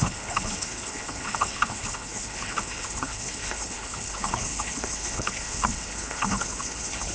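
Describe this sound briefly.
Outdoor night ambience: a steady high-pitched hiss with scattered short knocks and clatter.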